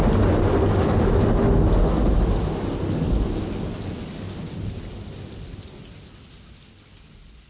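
Thunder rumbling with the hiss of heavy rain, dying away steadily and fading out to silence near the end.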